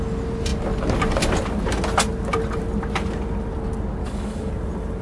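Workhorse W20 motorhome rolling over a test course, heard close to the rear wheel and axle: a steady low rumble with a constant hum, and a few light knocks and rattles from the chassis, the loudest about halfway through.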